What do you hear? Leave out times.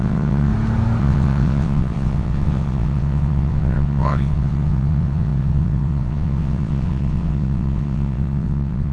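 BMW 5 Series sedan's engine accelerating under load over a heavy low road rumble.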